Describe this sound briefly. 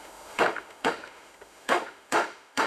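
Hammering on a wooden shake roof with a hand tool.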